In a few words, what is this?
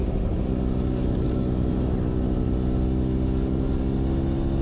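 scooter engine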